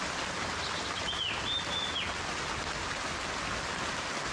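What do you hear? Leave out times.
Steady rain falling and pattering on surfaces, an even hiss with scattered drop patter.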